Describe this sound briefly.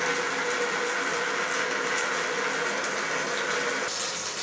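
Air hissing steadily out of the open bleed valve of a panel radiator as water refills it, with a faint steady tone in the hiss: trapped air being purged, the hiss lasting until the radiator is full of water.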